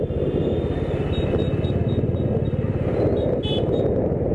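Vehicle engine running steadily while on the move, a dense low drone. A brief high-pitched beep sounds about three and a half seconds in.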